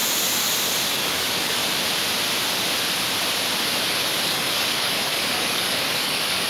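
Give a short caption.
Waterfall pouring over basalt rock ledges: a loud, steady rush of falling water.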